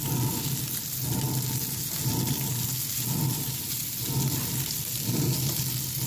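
Bacon and maple sausage sizzling in bacon grease on a flat griddle insert: a steady frying hiss, with a few light clicks of tongs. A low hum swells underneath about once a second.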